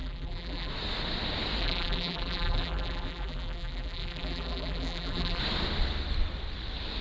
馬祖村, Nangan Township - In front of the temple
Sound of the waves, In front of the temple, Chicken sounds
福建省 (Fujian), Mainland - Taiwan Border